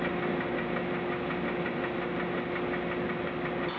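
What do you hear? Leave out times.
Bandsaw running with a steady hum.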